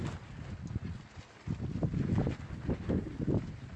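Wind buffeting the microphone in gusts, a loud rumble that swells and drops, dipping briefly about one and a half seconds in.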